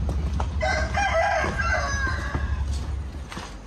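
A rooster crowing once, beginning about a second in and lasting under two seconds. Footsteps on a dirt path and a low steady rumble sit under it.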